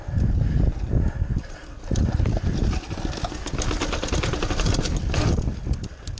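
Mountain bike rattling as it rides over cobbles and down brick steps, with a dense run of sharp clicks from about two seconds in to about six seconds in. Wind buffets the microphone throughout with an uneven low rumble.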